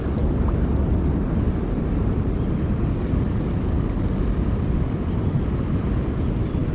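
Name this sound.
wind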